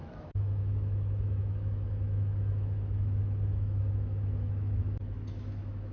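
Steady low hum inside an elevator car, easing slightly about four and a half seconds in, with a few faint clicks as the sliding glass doors work.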